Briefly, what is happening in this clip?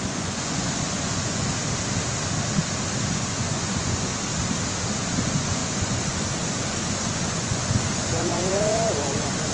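The swollen Ciliwung River in flood, its floodwater rushing in a steady, unbroken roar; the river is still rising.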